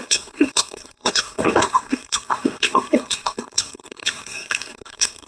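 A person chewing a mouthful of carbonara pasta: a run of quiet, irregular mouth clicks.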